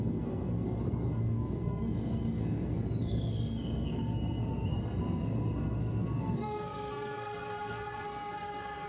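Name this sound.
train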